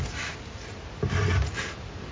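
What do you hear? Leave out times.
Pencil writing on paper on a desk.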